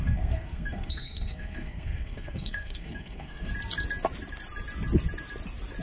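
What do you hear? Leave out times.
Livestock bells clinking faintly and irregularly among a herd of cattle and goats, over a low rumble.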